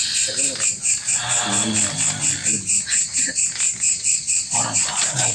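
Crickets chirping in a steady, even pulse of about three to four chirps a second.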